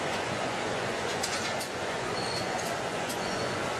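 Steady roaring noise of a gas-fired glassblowing glory hole furnace and studio blowers, with a few faint short high pings.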